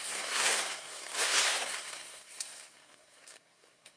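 Nylon tent fabric rustling and flapping as a small tent is unfolded and shaken out. It is loudest in the first two seconds, then fades.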